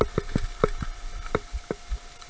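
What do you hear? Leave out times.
Mountain bike rattling and clattering as it descends a rough, rocky dirt trail: a dense run of irregular knocks over a low rumble, with a faint steady tone.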